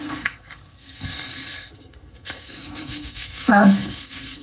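Yellow construction paper being folded over, a short dry swish, then a hand rubbing back and forth across the folded sheet in a longer stretch of dry papery scraping, pressing the wet paint onto the other half.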